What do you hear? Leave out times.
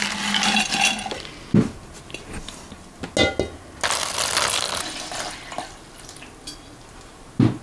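Dried mushroom slices rustling and clattering as they are handled out of a glass jar and dropped into an enamel bowl, in uneven bursts with pauses.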